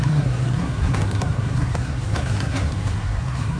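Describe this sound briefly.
A steady low rumble throughout, with faint scuffs and rustles as puppies scramble over wood and dry leaves.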